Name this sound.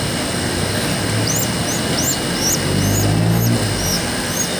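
pigeon squab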